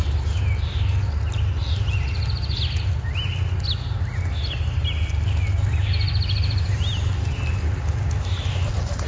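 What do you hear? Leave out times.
Small birds chirping in short, repeated calls over a steady low rumble.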